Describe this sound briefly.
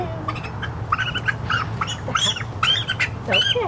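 A flock of young Cornish Cross broiler chickens making short, high peeping and squawking calls throughout.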